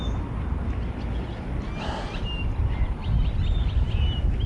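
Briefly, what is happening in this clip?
Birds calling: many short high chirps and whistles.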